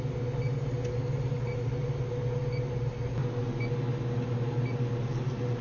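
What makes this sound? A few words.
leak detector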